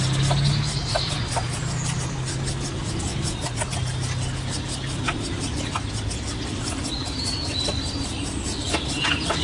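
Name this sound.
bird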